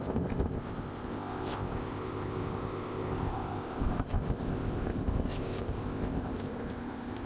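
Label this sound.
heat pump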